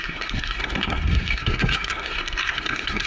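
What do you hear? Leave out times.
Underwater sound picked up by a submerged camera: dense, irregular crackling and clicking, with a few dull low thumps.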